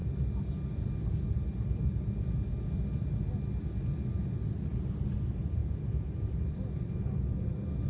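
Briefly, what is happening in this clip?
Cabin noise of an Embraer 190 jet airliner landing and rolling out on the runway: a steady, loud low rumble of its twin GE CF34 engines and airflow.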